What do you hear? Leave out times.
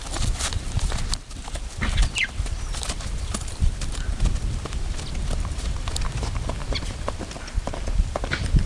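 A ridden horse's hooves clip-clopping irregularly on dry dirt, over a steady low rumble.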